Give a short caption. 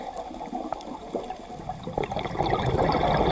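Scuba diver breathing through a regulator underwater.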